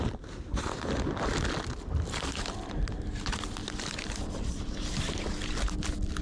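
Plastic and foil soft-bait packets crinkling and rustling as they are handled and shuffled, in irregular crackles.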